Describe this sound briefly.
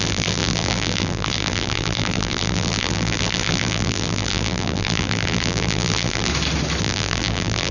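Many small resin diamond-painting drills clicking and pattering as they are tipped out and shifted about, with plastic packaging crinkling. The clicks come in a steady, irregular stream.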